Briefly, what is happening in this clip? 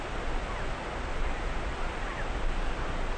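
Outdoor wind noise on the microphone: a steady low rumble and hiss that swells and dips, with a few faint short chirps.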